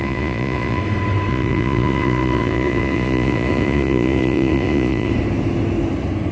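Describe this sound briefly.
Electric suburban trains passing at close range: a steady rumble of wheels on the rails.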